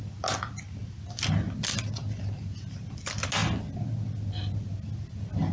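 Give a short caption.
A handful of sharp clicks and knocks from small objects being handled and set down.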